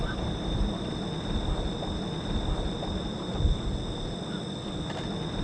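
Night insect chorus: a steady high-pitched buzz from insects over a low, rumbling background noise.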